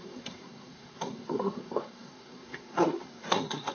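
A few short clicks of a pen stylus on a writing tablet, clustered about three seconds in, with a faint brief murmur of breath or voice about one and a half seconds in.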